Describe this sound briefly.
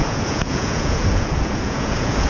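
Rushing whitewater of a river rapid, a steady, even hiss of moving water, with wind buffeting the microphone in uneven low rumbles.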